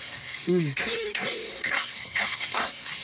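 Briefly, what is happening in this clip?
A spatula scraping and tapping against a stainless-steel honeycomb wok as tuna sisig is stirred, in short irregular strokes over a steady sizzle of the mix frying.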